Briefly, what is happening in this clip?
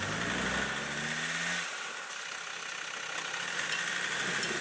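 Off-road vehicle engine idling steadily, with a couple of sharp knocks.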